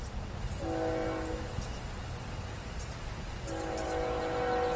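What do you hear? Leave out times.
Multi-note air horn of CSX ES44AH locomotive 3123 sounding the grade-crossing signal.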